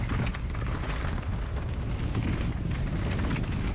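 Downhill mountain bike ridden fast over a rocky gravel trail: tyres crunching over stones and the bike clattering with many quick knocks, under a heavy wind rumble on the helmet or chest camera's microphone.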